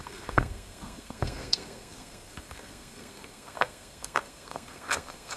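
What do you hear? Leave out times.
Small metal engine parts being handled and fitted by hand.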